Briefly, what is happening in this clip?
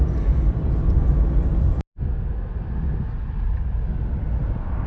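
Steady wind noise rumbling over the microphone, mixed with road noise, from a Ford Mustang convertible driving with its top down.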